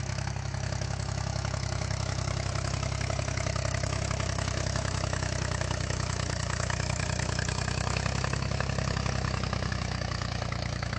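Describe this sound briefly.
Mahindra 275 DI tractor's three-cylinder diesel engine running steadily while pulling a cultivator.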